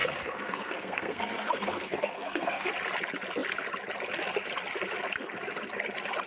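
Shallow stream water running and trickling over rocks close to the microphone, a steady wash of sound.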